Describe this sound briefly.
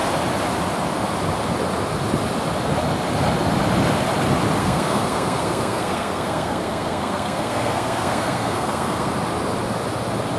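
Wind buffeting the microphone over the rushing wash of sea water as a small coastal cargo ship passes, with a low steady drone underneath.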